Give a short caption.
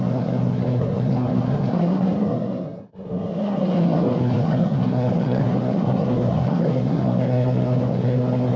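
Steady drone of a light aircraft's propeller engine heard from inside the cabin while the plane climbs.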